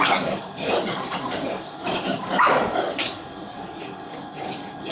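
Dogs barking and yelping in a quick run of short calls, the loudest about two and a half seconds in, then thinning out to a few faint ones.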